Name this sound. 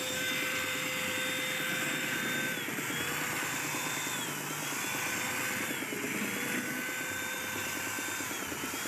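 air compressor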